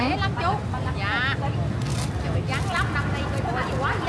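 Voices talking in short stretches over a steady low rumble of motorbike and street traffic.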